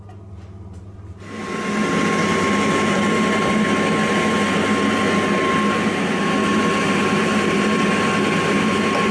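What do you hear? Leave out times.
A few faint clicks.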